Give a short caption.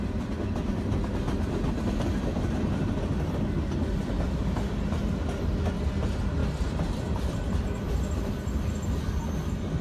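Freight train of covered hopper cars rolling past: a steady rumble of steel wheels on the rails.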